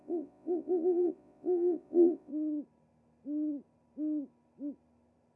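Great horned owl hooting: a run of about ten deep hoots, the first few short and close together, the later ones longer and more spaced out.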